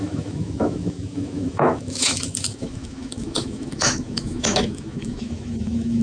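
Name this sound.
knife on bowl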